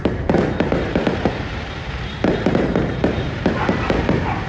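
Aerial fireworks shells bursting in a rapid, irregular string of bangs, with a short lull about one and a half seconds in before the bangs pick up again.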